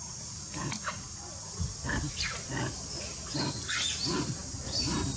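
Macaque vocalizations: a string of short grunts and squeaks, a few a second, starting about two seconds in, over a steady high insect buzz.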